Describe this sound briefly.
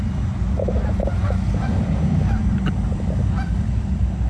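Canada geese honking now and then over a steady low rumble.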